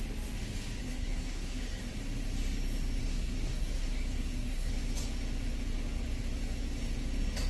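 2007 Nissan Maxima's engine idling, a steady low rumble heard from inside the cabin.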